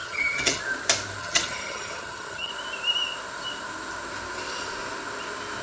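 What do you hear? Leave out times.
Sharp clicks as a hand works an electric oven's control knob and buttons, over a steady faint hum. Short high bird chirps come and go in the background.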